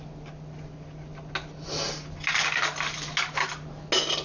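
A string of clinks and knocks of glassware and kitchen items handled on a counter, starting about one and a half seconds in, with the loudest knock near the end. A low steady hum runs underneath.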